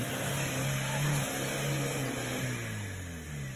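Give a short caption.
Off-road 4x4 vehicle's engine revving hard under repeated throttle.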